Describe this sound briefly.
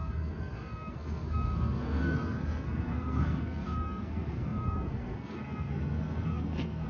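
Heavy diesel truck reversing.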